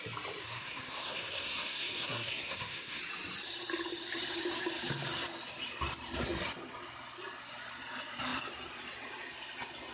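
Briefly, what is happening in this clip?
Bathroom sink tap running, its stream splashing over a wet cat and into the basin.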